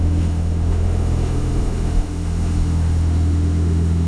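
Single-turbo Mazda RX-7 (FD) twin-rotor rotary engine idling steadily, with one dull thump about halfway through.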